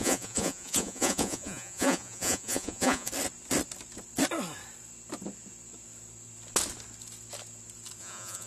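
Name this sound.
hand saw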